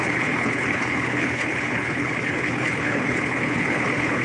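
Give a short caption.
A road-rail Ferguson tractor's engine running steadily as the tractor travels along the railway track, a loud, even drone that does not change.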